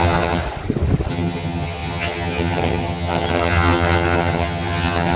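Sea breeze buffeting the microphone: a low, gusty rumble with a hiss that swells and fades a few times.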